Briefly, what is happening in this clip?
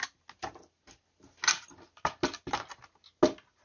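Irregular light clicks and taps of small metal parts: series busbars and nuts being fitted onto the threaded terminal studs of a NESE 21700 battery module pack and turned down with a red-handled hand driver, with a couple of sharper knocks along the way.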